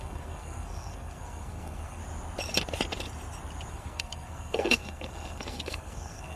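Wood campfire crackling, with scattered sharp snaps and a louder pop about four and a half seconds in, over a steady low hum.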